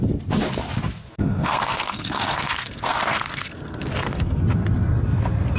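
Car tyre rolling over a rubber-banded bundle of cylindrical batteries and crushing them: a long run of cracks and crunches, loudest about one and a half to two and a half seconds in.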